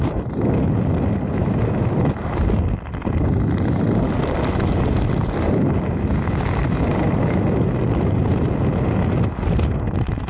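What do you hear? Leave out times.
Air rushing past a camera's microphone during parachute canopy flight: a loud, steady wind rumble, broken by uneven gusty buffets.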